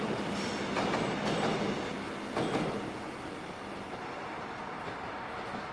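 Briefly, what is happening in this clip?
Korail electric commuter train passing close by.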